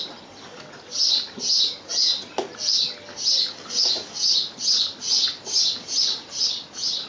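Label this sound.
animal call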